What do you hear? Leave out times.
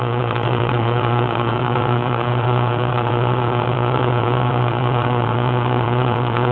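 Small engine of a Honda Gyro Canopy three-wheeled scooter pulling uphill at steady high revs, heard from onboard.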